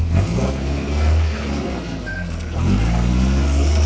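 Engine of a modified off-road trial 4x4 revved hard under load as the vehicle climbs out of a steep dirt hole. The pitch rises twice: once just after the start and again about three seconds in.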